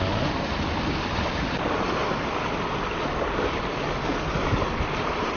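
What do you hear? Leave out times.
Steady rush of water gushing out of a corrugated metal culvert pipe into a pool, churning white at the outflow.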